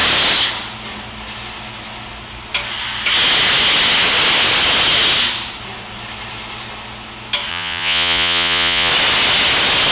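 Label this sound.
laser cutter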